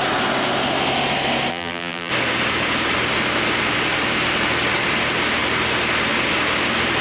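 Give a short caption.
Kitfox IV light aircraft's engine and propeller heard from inside the cockpit, with a steady roar of wind and propeller noise. The engine note drops a couple of times as power is reduced while descending to land.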